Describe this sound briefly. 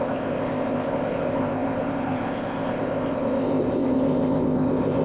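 JCB backhoe loader's diesel engine running steadily at a constant pitch while the machine works.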